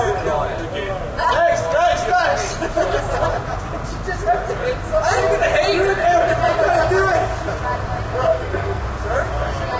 Extended teenage or older voices, party, Canadian, distant (2011). Sony M10.